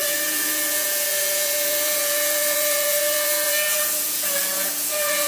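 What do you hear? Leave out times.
CNC router spindle whining steadily, with a hiss of cutting, as a wide surfacing bit flattens an epoxy-and-wood river table top.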